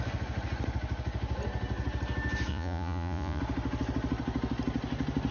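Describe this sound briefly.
Honda XR150's single-cylinder four-stroke engine idling steadily, with an even, rapid putter of firing pulses.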